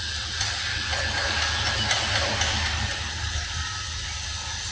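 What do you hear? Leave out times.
Steady forest ambience: an even hiss with faint high steady tones and a low rumble underneath.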